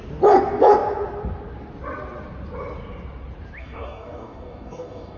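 Pack of stray dogs barking: two loud barks about half a second apart near the start, then fainter calls from the pack.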